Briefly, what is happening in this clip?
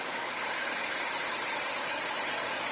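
Kubota DC108X rice combine harvester cutting and threshing standing rice. Its 3800 cc Kubota diesel runs under load beneath a steady mechanical clatter from the harvesting gear.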